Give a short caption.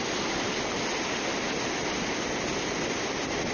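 Ocean surf washing up a sandy beach: a steady rushing hiss of breaking waves and foam.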